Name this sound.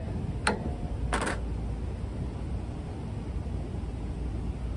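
spanner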